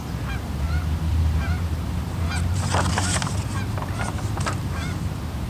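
Geese honking: faint, repeated short calls over a steady low rumble.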